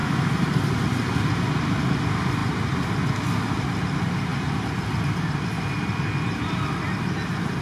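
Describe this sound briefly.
Steady outdoor background noise: an even rumble and hiss that does not change, with no distinct events.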